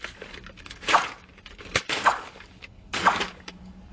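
Paper takeout bag crinkling and rustling as its seal is torn and the bag opened, and a plastic food container is lifted out: three loud crackly bursts about a second apart, with small clicks and taps between them.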